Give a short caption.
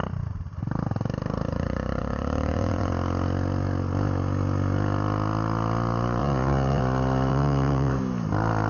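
Motorcycle engine under way.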